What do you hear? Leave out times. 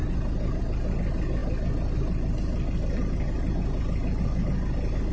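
Steady wind blowing across the microphone, a constant low rumble strong enough to keep a paraglider wing inflated overhead.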